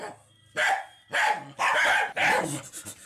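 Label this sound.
dog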